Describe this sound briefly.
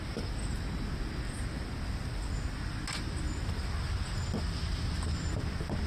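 Scattered light clicks and knocks of tools on the plastic housing of a handheld leaf blower being taken apart.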